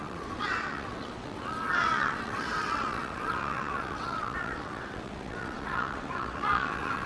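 Crows cawing: a run of harsh calls coming in short bursts of several caws, over a steady outdoor background, breaking off abruptly near the end.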